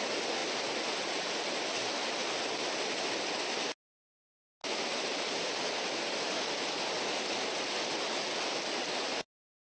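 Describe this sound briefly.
Steady loud rush of whitewater from a breaking river standing wave, cut by four brief gaps of silence.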